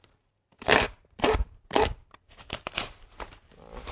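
Bubble wrap crinkling and rustling as it is pulled and handled around a cardboard box: three loud bursts about half a second apart starting about a second in, then a softer run of crackling.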